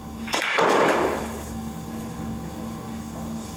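A Russian pyramid billiards shot: a sharp click of the cue tip striking the cue ball, then, a quarter second later, a louder crack as the cue ball hits the pack, followed by a short clatter of balls knocking together that dies away within about a second.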